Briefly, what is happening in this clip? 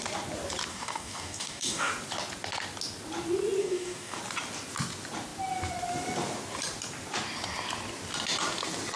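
Irregular sharp clicks and rattles of hard plastic Beyblade launcher-grip and launcher parts being handled and snapped together.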